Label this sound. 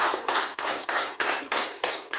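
clapping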